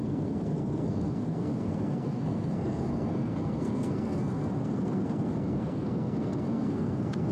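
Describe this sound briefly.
Steady cabin noise inside an Airbus A350-900 on its approach: a constant low rush of airflow and engine sound.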